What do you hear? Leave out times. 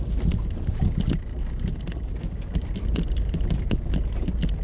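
A car driving slowly over a rough grass field, heard from inside the cabin: a steady low rumble from the engine and tyres, with frequent knocks and rattles as it jolts over the uneven ground.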